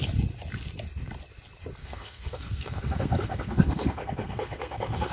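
A dog panting close by, a fast, even run of breaths that is most marked in the second half.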